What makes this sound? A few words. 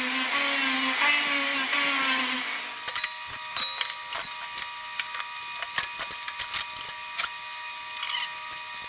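MIG welder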